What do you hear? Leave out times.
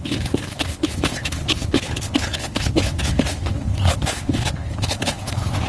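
Hand trowel digging into gravelly garden soil: a run of irregular short scrapes and crunches as the blade cuts in and scoops the dirt out.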